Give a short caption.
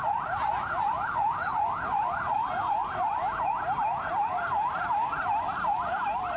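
Police escort vehicle's siren on a fast yelp.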